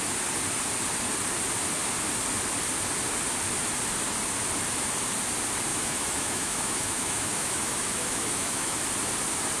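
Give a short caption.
Water of a wide, low waterfall rushing over rock ledges: a steady, even rush that does not change.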